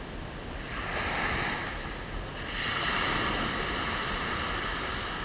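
Small shore-break waves breaking and washing up a sandy beach: one surge about half a second in, then a louder, longer one about two and a half seconds in.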